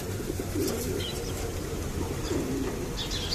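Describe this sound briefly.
Birds calling: scattered short high chirps.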